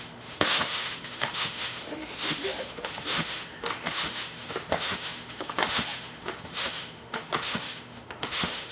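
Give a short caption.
Bouncing on a trampoline with a skateboard: a run of irregular thumps, knocks and clatters off the mat and board.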